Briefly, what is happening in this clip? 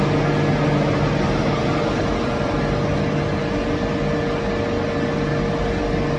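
Electric commuter train standing at an underground platform, its onboard equipment humming steadily with a pulsing low drone.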